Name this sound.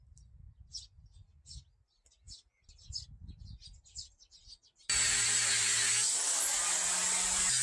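power drill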